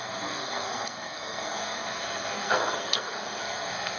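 Besan pakoras deep-frying in hot oil in an iron karahi: a steady sizzle, with a couple of light clicks as a slotted spoon turns them.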